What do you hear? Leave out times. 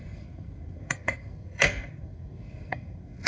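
Ratchet tie-down strap being cranked tight.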